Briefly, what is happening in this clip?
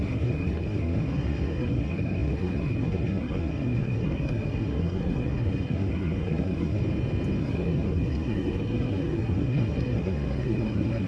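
Cabin noise inside an Air India Boeing 787 Dreamliner on its approach: a steady, loud low rush of engines and airflow, with a thin steady high whine over it.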